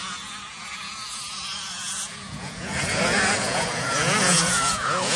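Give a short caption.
Dirt bike engines revving on a hill climb, their whine rising and falling in pitch.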